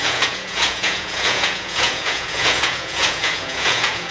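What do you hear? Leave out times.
Power loom running at speed, a loud, fast, even clatter of mechanical knocks repeating with every weaving stroke.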